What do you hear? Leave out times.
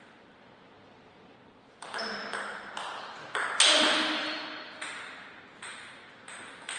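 Table tennis rallies: the ball clicking sharply off paddles and table in quick alternation.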